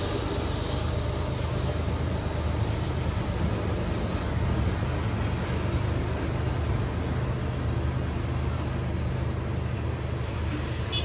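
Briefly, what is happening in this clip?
Freight train of intermodal container cars rolling past, a steady rumble and clatter of steel wheels on rail.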